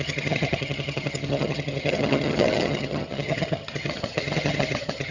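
Airsoft electric rifle (AEG) firing on full auto, a rapid, even stream of shots with the gearbox cycling, easing off briefly twice.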